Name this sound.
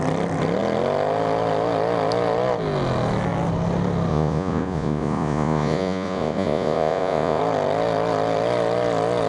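lawn mower engine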